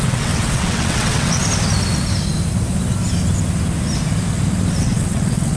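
Steady outdoor ambience: a low rumble with a hiss over it, and faint bird chirps about one and a half to two and a half seconds in.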